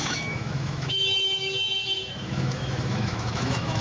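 A vehicle horn honks once, a steady tone of a little over a second starting about a second in, over a low, steady street hum.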